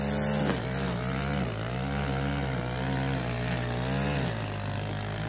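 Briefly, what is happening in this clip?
Two-stroke petrol strimmer (brush cutter) cutting long grass, its engine revving up and down as the head swings, with a few brief drops in revs.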